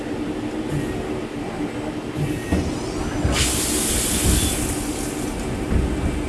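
CNC lathe running with a steady hum. About halfway in, cutting fluid starts spraying inside the enclosure with a loud hiss, strongest for about a second and a half, then continuing more quietly.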